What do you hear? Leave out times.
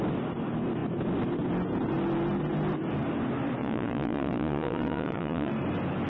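Loud, steady noise of city street traffic, with engines running and no single event standing out.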